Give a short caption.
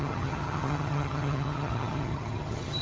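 Low machine rumble that swells and fades in stretches.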